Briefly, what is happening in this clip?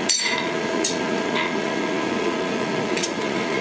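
Hand hammer striking a small copper habaki blank on a steel anvil.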